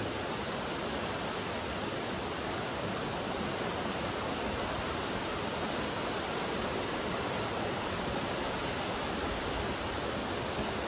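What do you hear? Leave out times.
Rain falling steadily: a constant, even hiss of drops.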